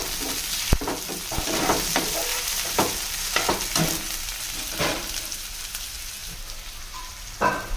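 Chopped onion and tomato sizzling in hot oil in a non-stick frying pan, stirred with a perforated steel spoon that scrapes and taps against the pan in short strokes. A single sharp knock about half a second in is the loudest sound.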